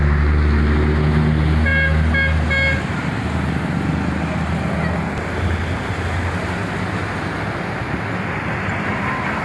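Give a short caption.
Traffic wading through a flooded road: vehicle engines running and water splashing under the wheels.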